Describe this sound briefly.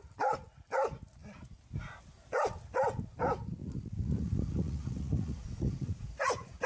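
A large dog barking in separate runs of two to five quick barks, about five runs in all, each bark short and sharp.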